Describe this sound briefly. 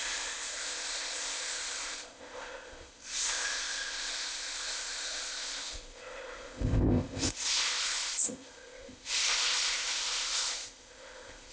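Mouth-blown atomizer spraying ink onto paper.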